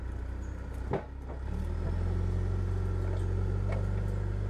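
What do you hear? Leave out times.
Backhoe loader's diesel engine running under load as its front bucket pushes soil back into a dug hole.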